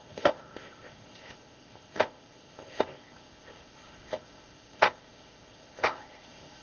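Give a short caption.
A knife chopping pieces of food.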